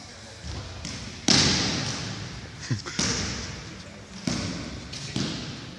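Basketballs bouncing on a hardwood gym floor: about five hard thuds, the loudest a little under one and a half seconds in, each ringing on in the gym's echo.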